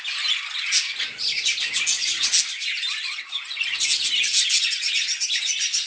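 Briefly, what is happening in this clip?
A flock of budgerigars chattering and chirping, a dense, fast twitter of many birds at once.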